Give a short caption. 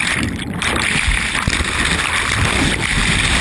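Loud, steady rushing and splashing of big whitewater rapids heard close up, with a few short low thumps.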